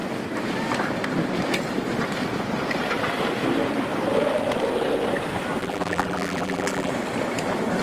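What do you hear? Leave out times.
Mudflow of floodwater and debris rushing steadily, with a few sharp clicks scattered through it.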